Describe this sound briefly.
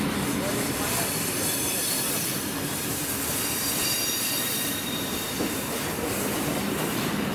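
Fully loaded timber train's log wagons rolling past, a steady din of steel wheels running on the rails.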